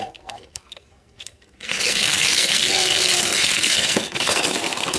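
Die-cast Take-n-Play Diesel toy engine rattling down a plastic spiral tower track: a dense rattle of small metal wheels on plastic that starts about two seconds in and lasts about three seconds.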